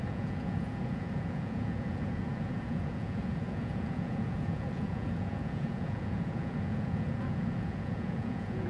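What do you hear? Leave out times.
Steady low rumble of an Airbus A380 heard from inside the cabin on approach: engine and airflow noise with a faint steady whine.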